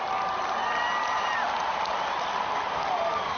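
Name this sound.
crowd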